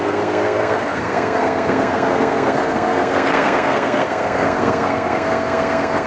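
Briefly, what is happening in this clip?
Motorcycle engine running under way, with wind noise on the microphone.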